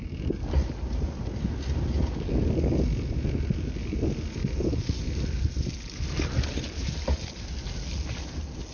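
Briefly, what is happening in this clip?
Bicycle rolling along a bumpy dirt forest track: a steady low rumble with frequent short knocks and rattles as the bike jolts over the ground.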